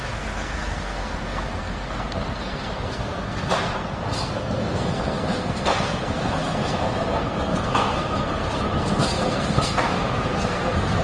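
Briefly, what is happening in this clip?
Tatra T5C5 articulated tram approaching and passing close by: a steady running rumble with wheels clacking over rail joints and points, and a faint steady whine.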